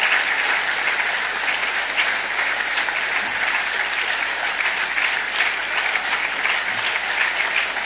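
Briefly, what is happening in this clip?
Audience applauding.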